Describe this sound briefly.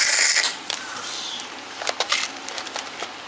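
Electric arc welding on a steel frame.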